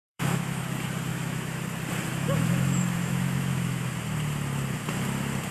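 Car engine running nearby, a steady low hum that grows louder about two and a half seconds in, over a steady hiss.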